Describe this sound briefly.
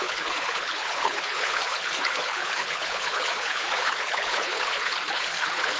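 River water flowing and rippling close to the microphone.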